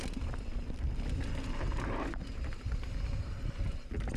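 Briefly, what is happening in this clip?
Mountain bike rolling fast down a rocky trail: wind buffeting the microphone as a steady low rumble, with frequent sharp clicks and rattles from the tyres striking stones and the bike shaking over the ground.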